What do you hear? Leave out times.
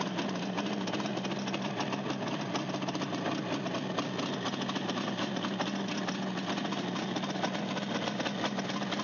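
Kawasaki H1A 500 Mach III air-cooled two-stroke triple idling steadily on its first start.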